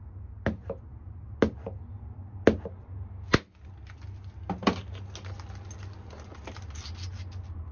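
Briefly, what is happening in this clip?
Knapping strikes on a hornstone biface.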